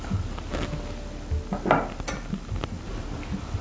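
Light clinks and knocks of handling as a potted plant in a macramê hanger with wooden beads is hung on a metal stand, with a few sharper clicks around the middle.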